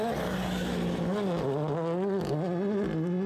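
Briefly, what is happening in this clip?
Rally car engines revving hard, the pitch rising and falling through gear changes and throttle lifts.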